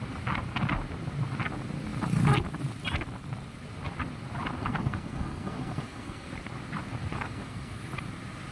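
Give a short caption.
Motorcycle riding noise on a wet road: wind rushing over the microphone, with the engine running and the tyres hissing on the wet surface. Frequent short clicks and knocks run through it.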